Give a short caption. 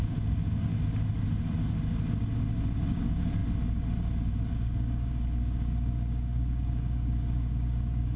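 Piper Warrior III's four-cylinder Lycoming engine and propeller running with a steady drone.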